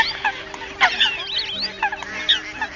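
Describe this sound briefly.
A flock of waterfowl calling at once, a dense overlapping chorus of honks and squawks with no pause, and a low steady hum beneath. This is a composite lure recording of coot, wild duck, garganey and lesser whistling duck calls, made for trapping migrating birds at night.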